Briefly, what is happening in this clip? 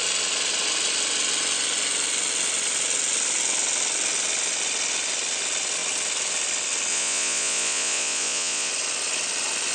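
Small brass twin-cylinder double-acting oscillating engine running on compressed air, with a loud, steady hiss of air and the engine's fast mechanical chatter.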